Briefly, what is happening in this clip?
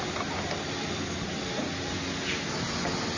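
Steady hiss of background noise that changes in tone at several cuts.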